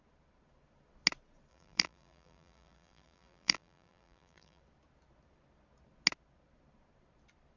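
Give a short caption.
Computer mouse clicking.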